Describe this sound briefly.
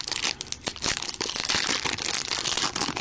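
Foil wrapper of a trading-card pack being torn open and crinkled by hand.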